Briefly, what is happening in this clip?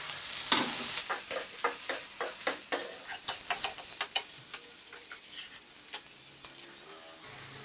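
Metal spoon stirring and scraping in a metal wok, clinking against the pan in quick runs, over faint sizzling of frying spice paste and rice.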